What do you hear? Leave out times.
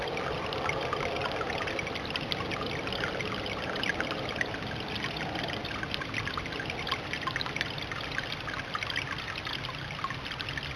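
Water from a stone fountain trickling and splashing over rock, steady.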